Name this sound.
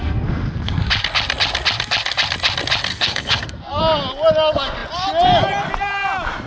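airsoft rifle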